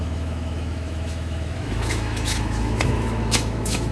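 Footsteps on brick paving, sharp clicks about twice a second starting about one and a half seconds in, over a steady low rumble.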